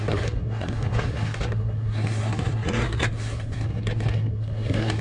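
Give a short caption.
Engine idling steadily.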